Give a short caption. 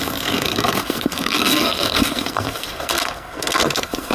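Plastic selector-lever trim frame of an Audi A6 4F being worked into the centre console by hand.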